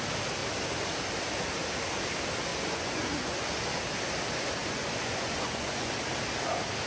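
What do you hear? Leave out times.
Loud, steady rush of water.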